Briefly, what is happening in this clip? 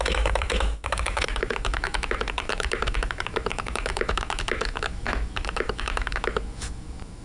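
Fast, continuous typing on a Wooting 60HE magnetic-switch keyboard, heard in turns as the modded build (lubed switches and springs, foam in a new case, white DCX keycaps) and as the stock board.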